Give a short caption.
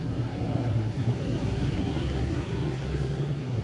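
Several Yamaha YZ125 two-stroke dirt bikes lapping a dirt oval together. Their engines run continuously and overlap, with the sound swelling and easing slightly as riders pass.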